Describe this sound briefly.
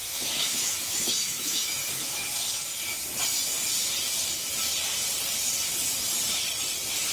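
Loaded gondola wagons of a broad-gauge MRS freight train rolling past, their steel wheels on the rails giving a steady high-pitched hiss with a faint squeal.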